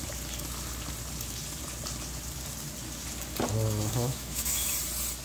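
Eggs frying on a flat griddle with a steady sizzle that briefly grows brighter and louder about four and a half seconds in.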